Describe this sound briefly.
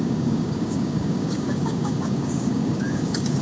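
Steady cabin roar inside an Airbus A320 on approach, with the flaps out: engine and airflow noise heard from a seat over the wing.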